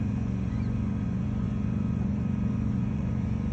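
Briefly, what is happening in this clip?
Small park road train running steadily, heard from on board: a constant low engine hum with no change in speed.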